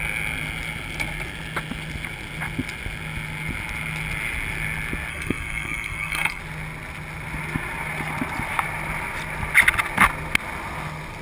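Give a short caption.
Underwater ambience picked up through a diving camera's housing.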